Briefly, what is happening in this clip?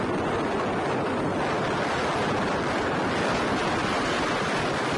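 Motorcycle engine riding off-road.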